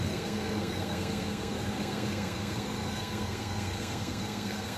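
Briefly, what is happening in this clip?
Electric drum coffee roaster running as green beans are loaded: steady fan noise over a strong low hum.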